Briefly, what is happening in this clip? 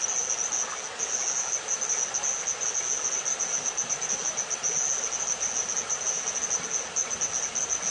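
Night insects chirring in a steady, high, finely pulsing trill.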